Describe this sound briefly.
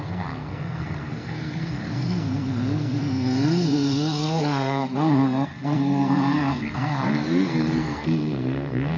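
Enduro racing motorcycles riding a special test, engines revving up and down with quick throttle changes.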